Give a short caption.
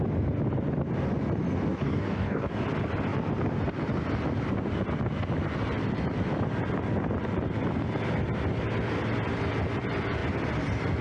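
Wind buffeting the microphone over the running engine and tyre noise of a Honda automatic scooter under way in traffic.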